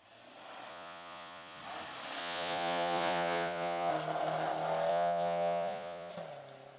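Volvo saloon rally car driving past at speed on a gravel stage, its engine note building as it nears and pulled steadily, with a hiss of tyres on gravel over it. The engine pitch drops near the end, then the sound cuts off suddenly.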